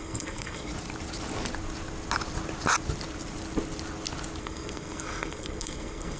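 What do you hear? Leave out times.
A cat licking and lapping paste treat from a squeezed tube: scattered wet clicks and smacks of its tongue and mouth, some louder than others.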